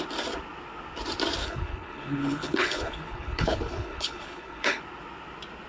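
Knife scraping and chopping fish on a wooden block, with three sharp knocks about a second apart.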